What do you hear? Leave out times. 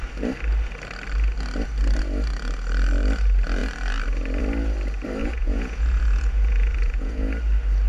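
Dirt bike engine running under a helmet-mounted microphone, its revs rising and falling as the bike picks its way over rough ground, with wind buffeting the microphone and the bike clattering over rocks.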